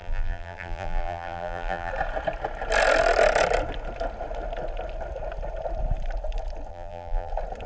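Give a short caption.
Underwater ambience picked up by a camera held below the sea surface.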